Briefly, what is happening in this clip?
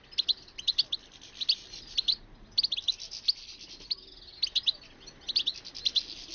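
European goldfinch singing: a fast, continuous twittering of high chirps and trills, broken by short pauses between phrases a few times.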